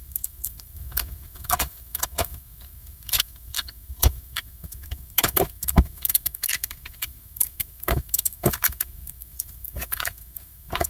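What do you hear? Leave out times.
LEGO plastic plates and bricks being pressed together and handled. They make an irregular run of sharp clicks and light clatter.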